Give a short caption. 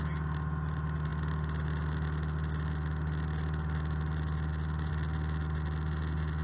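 Cessna light aircraft's piston engine and propeller heard inside the cabin in flight: a loud, steady drone with a deep hum.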